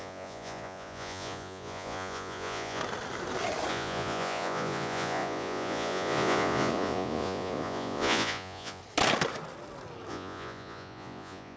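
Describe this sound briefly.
Skateboard wheels rolling over concrete and stone paving, broken by several sharp clacks of the board popping and landing.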